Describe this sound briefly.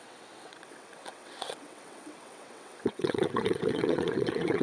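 Water churning and crackling against an underwater camera as it is moved through shallow water.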